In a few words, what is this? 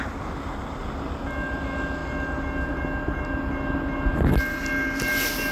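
train horn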